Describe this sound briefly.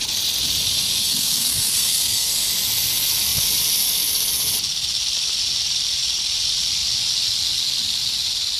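Snake hissing, several hisses layered into a continuous hiss.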